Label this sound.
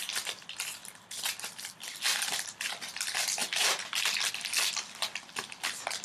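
foil wrapper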